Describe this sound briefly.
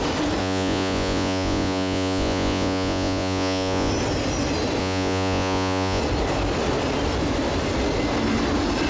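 Freight train passing close by.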